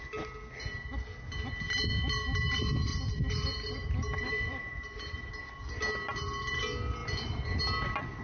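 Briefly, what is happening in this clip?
Cowbells on a herd of walking cattle, ringing steadily with several overlapping tones and a few sharper clanks.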